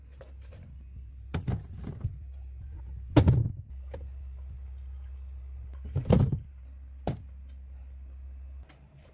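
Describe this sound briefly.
Refrigerator doors and drawers being handled: a series of short thunks and knocks.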